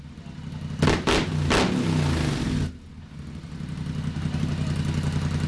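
Polaris Scrambler XP 1000's twin-cylinder engine through an RJWC aftermarket exhaust, blipped three times in quick succession about half a second in. The revs fall away and it settles back to a steady, low idle.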